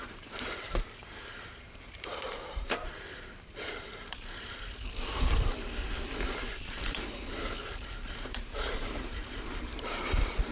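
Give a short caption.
Niner Jet 9 RDO mountain bike ridden over dirt singletrack: a steady rush of tyres rolling on sandy dirt, with rumbling surges and scattered sharp knocks and rattles from the bike as it goes over bumps.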